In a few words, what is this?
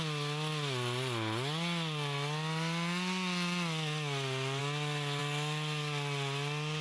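chainsaw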